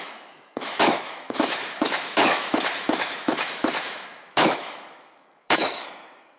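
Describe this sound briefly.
Handgun shots fired in a string at steel targets, with the plates clanging when hit.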